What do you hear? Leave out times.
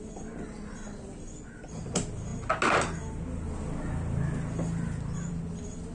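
Small metallic clicks and scrapes as a screwdriver works at the steel end cover and bearing housing of a wall fan motor.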